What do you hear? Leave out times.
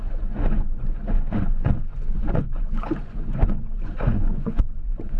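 Wind buffeting the microphone of a camera mounted in a small Optimist sailing dinghy, a loud, uneven rumble with irregular thumps. Under it is the rush and slap of choppy water against the hull as the boat sails in a strong breeze.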